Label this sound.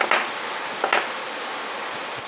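clicks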